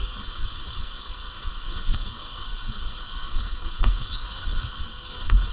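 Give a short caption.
Bajaj Pulsar RS200's single-cylinder engine running at low speed over a rough, rutted dirt track, with steady rumble and wind on the mic.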